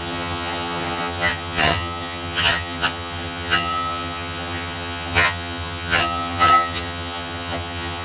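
Metal spoon stirring ground turkey and onion in a pot, clinking against the pot with a series of sharp, ringing knocks, over the steady sizzle of the meat frying.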